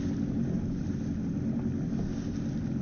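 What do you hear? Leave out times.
A small pilothouse boat's engine running steadily underway, with the hull moving through choppy water and wind buffeting the microphone.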